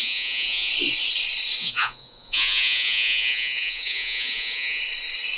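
Aerosol can of CA glue accelerator spraying in a steady hiss. It stops for about half a second a little over one and a half seconds in, then sprays again.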